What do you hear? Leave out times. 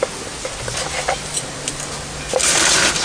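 Kitchen knife cutting a roll of soft dough into portions on a wooden board, the blade knocking on the board in a few sharp taps spread through.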